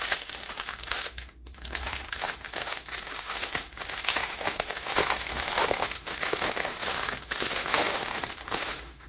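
Clear plastic bag crinkling steadily as hands turn it over and pull it open, briefly stopping about one and a half seconds in and again near the end.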